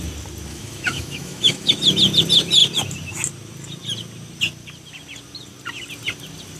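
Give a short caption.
Young chickens peeping over and over in short high chirps while they peck food from a shared bowl, with sharp taps of beaks against the bowl.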